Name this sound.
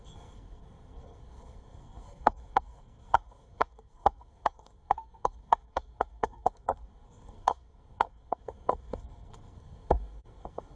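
hammer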